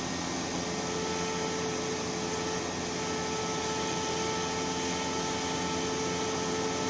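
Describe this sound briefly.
Cessna 172D's piston engine and propeller heard from inside the cockpit, running steadily at low power on landing.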